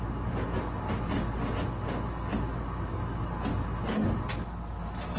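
Utility knife blade scraping and clicking along a cured fibreglass-and-epoxy edge: a run of light, irregular clicks, with a sharp knock about four seconds in and a smaller one a second later, over a steady low hum.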